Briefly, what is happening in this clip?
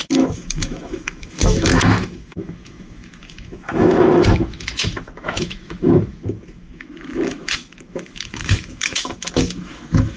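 Self-adjusting wire stripper cutting and stripping the speed controller's power wires: a string of sharp, irregularly spaced snaps and clicks as the jaws clamp and spring back, with handling of the tool and wires in between.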